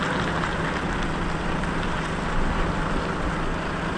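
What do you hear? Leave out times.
Heavy Volvo FM truck's diesel engine running while hauling a yacht on a low-loader trailer.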